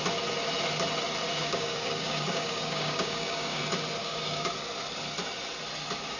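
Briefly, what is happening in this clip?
The small battery-powered electric motor and tin gear and belt mechanism of a 1957 Stuctoy Explorer and Vanguard tracking station toy running with a steady whir and a regular click.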